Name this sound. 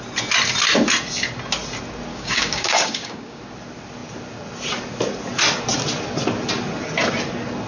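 ratchet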